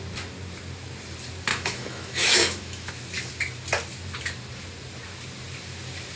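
Shower water spattering and splashing as a man rinses his hair under it, with scattered clicks and one louder, half-second splash about two seconds in, over a steady low hum.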